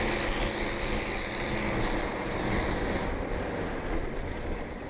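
A vehicle engine running steadily while driving along a snow-covered road, under a continuous rushing noise.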